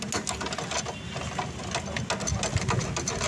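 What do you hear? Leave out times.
Light, scattered clicks and knocks of the plastic output paper guide tray and housing of an HP ink tank 5820 printer being handled by hand.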